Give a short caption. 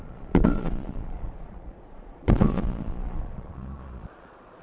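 Giant stone slabs toppling one after another like dominoes, each landing with a heavy thud.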